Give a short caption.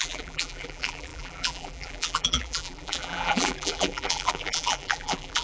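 Close-miked eating.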